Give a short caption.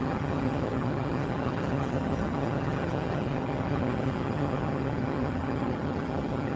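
Aircraft tow tractor's engine running steadily as it tows a Boeing 737-800 across the apron.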